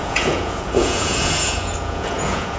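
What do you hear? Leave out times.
A firefighter's turnout gear and SCBA harness rustling and rubbing as he refastens the straps and moves.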